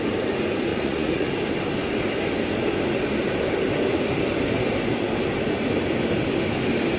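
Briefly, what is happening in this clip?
Covered double-deck car-transporter freight wagons rolling past on the track, a steady rumble and hiss of wheels on rail.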